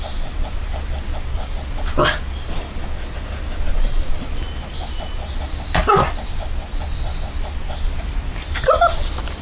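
A dog making three short vocal sounds, about two, five and a half and eight and a half seconds in, the last one rising in pitch. A faint run of soft, quick ticks sounds between them.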